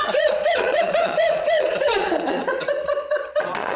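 Two men laughing hard together, a quick run of high-pitched laughs about four a second that dies away near the end.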